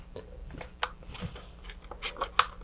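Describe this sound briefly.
Hand-work noise of nitrile-gloved hands and a wooden stick pressing epoxy clay into the gaps of thin plastic fin fairings: scattered rustles, scrapes and light clicks.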